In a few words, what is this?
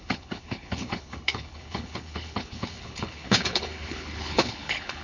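knocks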